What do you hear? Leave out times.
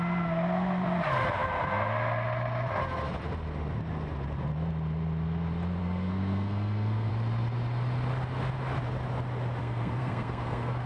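Nissan S13 Silvia's turbocharged SR20DET inline-four: a steady engine note.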